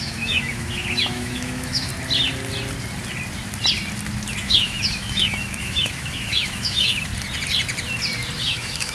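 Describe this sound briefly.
Many small birds chirping in quick, high calls over a steady background of rain.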